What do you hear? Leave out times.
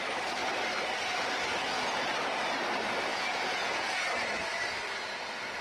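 Horn of a TATA WAP-7 electric locomotive sounding in long, loud blasts broken by short pauses.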